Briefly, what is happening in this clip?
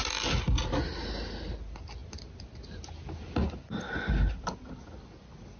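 Small plastic model train parts being handled on a wooden tabletop: faint, irregular clicks and taps.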